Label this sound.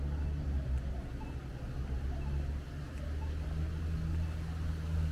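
vehicle engine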